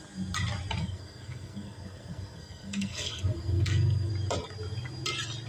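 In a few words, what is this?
spoon stirring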